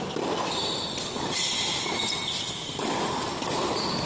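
Tennis rally: several sharp pops of rackets striking the ball and the ball bouncing on the court, with short high squeaks of sneakers on the court surface in between.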